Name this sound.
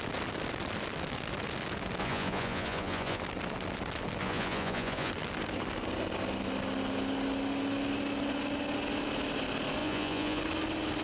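car engine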